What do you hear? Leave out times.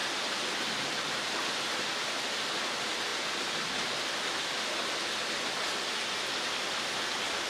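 Heavy rain falling steadily on tree foliage, a continuous even hiss of water.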